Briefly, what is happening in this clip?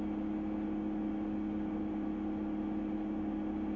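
A vehicle engine idling steadily: a constant low hum whose pitch and level never change.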